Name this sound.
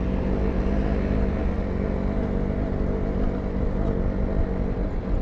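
motorcycle engine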